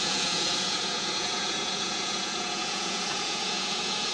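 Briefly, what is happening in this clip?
BR Standard Class 4MT 2-6-4 tank locomotive 80151 standing in steam, giving off a steady, unbroken hiss of escaping steam.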